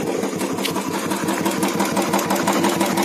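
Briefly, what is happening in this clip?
Royal Enfield single-cylinder, air-cooled carburettor engine idling with an even, steady beat while the carburettor's idle-speed screw is set so that the engine will not stall at idle.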